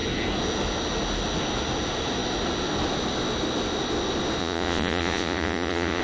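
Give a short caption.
R44 subway car running at speed, heard from inside the car: a loud steady rumble and roar of wheels on rail, with high steady whining tones that fade and return.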